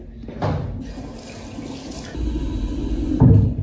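A bathroom tap runs into a sink as water is splashed over the face to rinse off cleansing foam. The running water starts about a second in, and there is a louder low thump near the end.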